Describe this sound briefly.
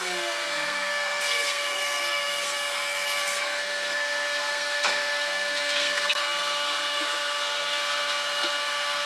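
A machine's electric motor running with a steady whine over a noisy hiss.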